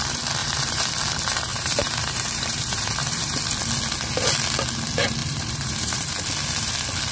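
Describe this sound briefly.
Chopped onion, green chili and tomato frying in hot oil in a pan, a steady sizzle, with a metal spatula stirring and clicking against the pan a few times.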